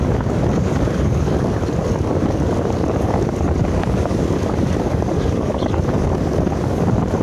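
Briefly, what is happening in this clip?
Steady wind rush on the microphone mixed with the road noise of riding along a road.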